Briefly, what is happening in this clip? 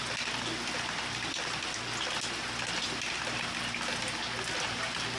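Heavy rain falling steadily, with irregular sharp ticks of drops striking a hard surface close by.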